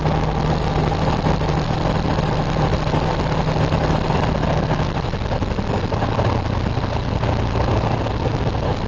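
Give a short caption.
Semi-truck's diesel engine and road noise inside the cab while driving, a steady drone.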